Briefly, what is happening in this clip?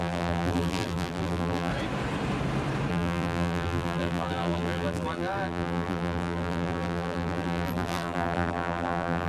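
Steady road and engine noise heard from inside a moving car's cabin, with a low hum under it.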